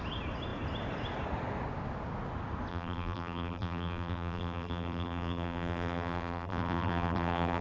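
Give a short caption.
Northern mockingbird singing.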